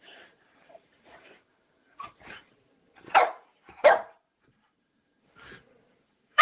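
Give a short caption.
French bulldog barking at a toy clown held up to it: a few quiet short sounds.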